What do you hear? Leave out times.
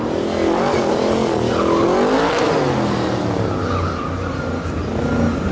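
1972 Chevrolet K5 Blazer autocross truck's engine revving up and dropping back again and again as it runs the cone course. Its tyres squeal several times in the turns.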